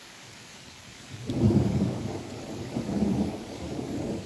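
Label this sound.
elk bugle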